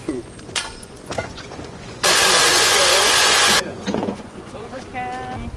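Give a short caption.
Compressed-air blowgun blowing rock dust out of a drilled blast hole in a boulder, in two long hissing blasts.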